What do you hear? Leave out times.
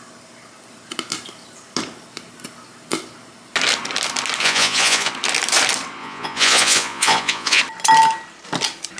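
Popping kernels rattling inside a glass-lidded frying pan as it is shaken. Later, hot water poured from an electric kettle into a glass bowl.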